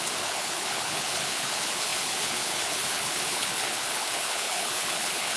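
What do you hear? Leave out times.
Heavy rain falling steadily in a thunderstorm downpour, an even, unbroken hiss with a couple of faint sharp ticks.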